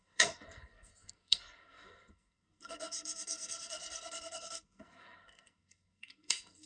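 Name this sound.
marker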